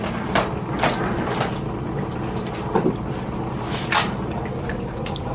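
Large plastic bag of aquarium substrate being opened and handled: several separate sharp crinkles and rips of plastic, the loudest about four seconds in.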